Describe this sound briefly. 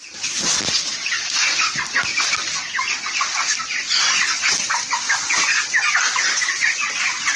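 A crowded flock of young broiler chicks, about two weeks old, chirping and peeping all at once in a dense, continuous chorus.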